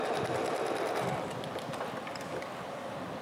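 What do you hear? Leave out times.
Electric sewing machine stitching a short quarter-inch seam through fabric.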